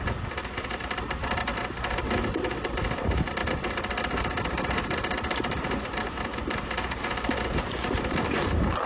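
An engine running steadily with a constant hum, as from the truck idling beside the trailer. Near the end come loud knocks and rustling as the phone filming is handled.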